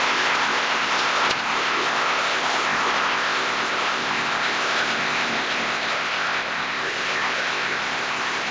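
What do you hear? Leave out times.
Heavy rain pouring down in a steady, dense hiss.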